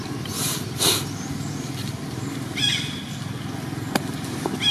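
Baby long-tailed macaques giving two short, high-pitched squeaks about two seconds apart, with a brief rustle of dry leaves about a second in.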